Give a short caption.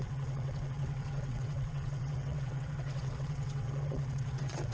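Boat's outboard engine running steadily with a low, even hum.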